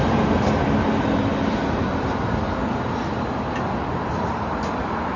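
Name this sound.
vehicle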